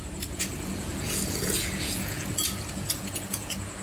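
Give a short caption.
Scattered light clinks of dishes and eating utensils over a steady low mechanical hum.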